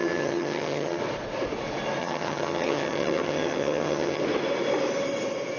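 Conrail freight train's autorack cars rolling past at close range: steady noise of steel wheels running on the rails, with a steady squeal in it. It fades out near the end.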